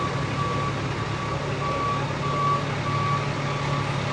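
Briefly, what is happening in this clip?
Truck reversing alarm beeping at an even pace over a steady engine hum.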